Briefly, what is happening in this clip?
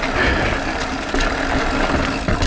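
Mountain bike descending a rocky granite trail: tyre rumble and the rattle of the bike over rock, with sharp knocks from bumps and a steady hum underneath. Wind buffets the camera microphone.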